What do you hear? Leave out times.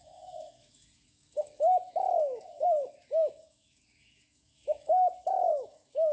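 Young male spotted dove singing its loud territorial coo.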